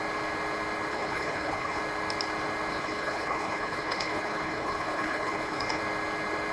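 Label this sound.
computer mouse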